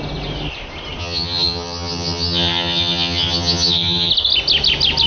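A bird singing: chirps that build to a rapid trill of short, repeated notes in the second half, over a low steady hum.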